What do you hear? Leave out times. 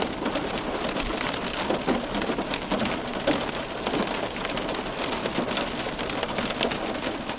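Steady rain on window glass heard from inside: an even hiss of rainfall dotted with many small raindrop taps against the pane.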